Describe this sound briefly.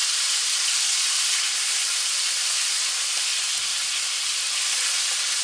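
Flour-breaded frog legs frying in hot vegetable oil in a cast-iron skillet.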